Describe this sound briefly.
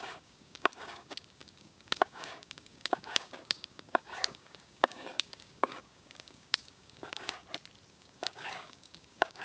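A knife cutting meat into cubes on a wooden cutting board.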